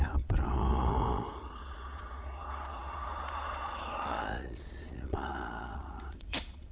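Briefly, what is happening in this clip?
Close-up ASMR whispering and mouth sounds into a 3Dio binaural microphone, with hand movements past its ears.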